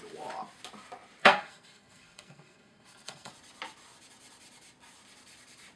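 A film clapperboard handled on a tabletop: one loud, sharp clack about one and a half seconds in, then quiet scratchy rubbing strokes as its slate face is wiped or written on.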